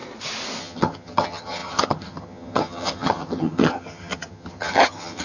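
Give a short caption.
Camera being handled and carried, with footsteps.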